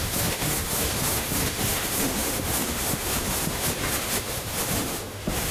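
Chalk writing on a blackboard: a run of short, scratchy strokes and taps, about two or three a second, unevenly spaced.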